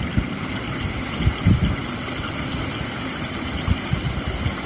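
Steady outdoor background hiss with irregular low thumps on the microphone, the strongest about one and a half seconds in.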